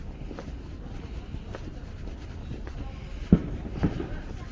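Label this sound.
bell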